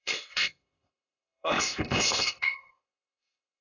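Screw cap of a glass bottle of Johnnie Walker Red Label blended scotch being twisted open, with a short scrape of the cap. About two and a half seconds in there is a glassy clink that rings briefly.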